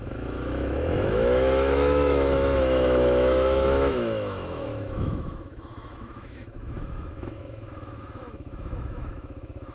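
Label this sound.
motorcycle engine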